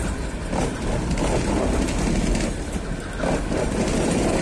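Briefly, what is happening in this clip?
Freight train wagons rolling past with a steady clatter of wheels on rail.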